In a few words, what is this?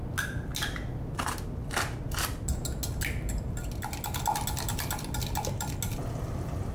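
kitchen knife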